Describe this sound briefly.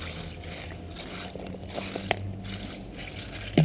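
Gravel being scooped off the ground and dropped into a plastic coolant expansion tank, crunching and rattling in several short spells, as the tank is loaded with stones to scour out coolant sludge.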